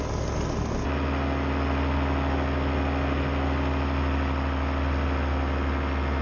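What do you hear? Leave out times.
Paramotor engine and propeller running steadily in flight, a loud even drone.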